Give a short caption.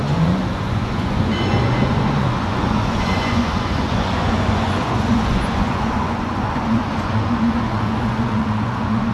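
City road traffic passing close by, heard from a moving bicycle, as a steady rush of noise.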